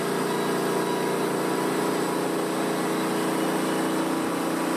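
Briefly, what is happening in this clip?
Engine of a Norwood portable bandsaw mill running steadily.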